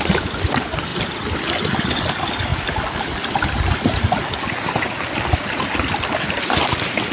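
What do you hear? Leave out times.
Flock of sheep grazing on stony ground, with many scattered light clicks of hooves among the stones.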